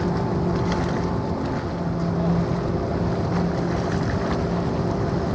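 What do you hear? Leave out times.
Large passenger/ro-ro ferry's machinery droning steadily as the ship passes, a low hum holding a few steady tones, over wind noise on the microphone.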